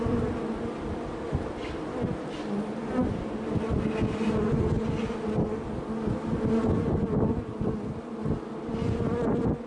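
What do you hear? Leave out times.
Honeybees buzzing around an opened hive, a steady hum with individual bees passing close, their pitch wavering up and down.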